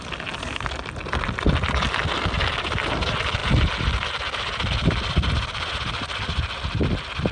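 Steady rushing hiss of a three-wheeled ice sailer's rubber tyres rolling over bare lake ice, with irregular low thumps of wind buffeting the microphone. The hiss falls away near the end as the sailer moves off.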